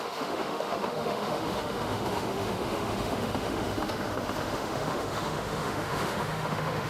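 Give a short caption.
Heavy diesel engines of earth-moving machines running steadily.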